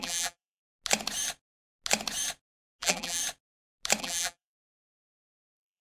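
Camera shutter sounds, five of them evenly spaced about a second apart. Each is a sharp click followed by a short rattle lasting about half a second. They stop about two-thirds of the way in.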